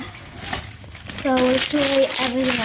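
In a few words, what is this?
plastic bag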